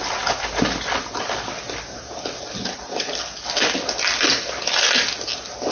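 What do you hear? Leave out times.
A person chewing a mouthful of crisp green papaya salad close to the microphone, with wet mouth clicks and crunches.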